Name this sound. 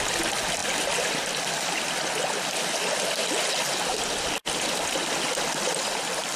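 stream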